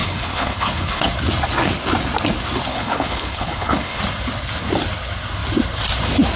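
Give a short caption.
Cow chewing a raw sweet potato close by: irregular sharp crunches and clicks.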